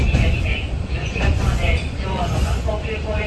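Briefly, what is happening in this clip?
Cabin noise inside a diesel railcar on the move: a steady low engine and rail rumble, with an on-board loudspeaker announcement voice running over it.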